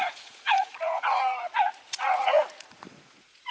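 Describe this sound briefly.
Young rabbit hounds baying on a rabbit's track: a quick run of pitched yelps and bawls, one after another.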